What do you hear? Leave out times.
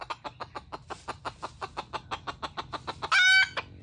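Red junglefowl rooster calling.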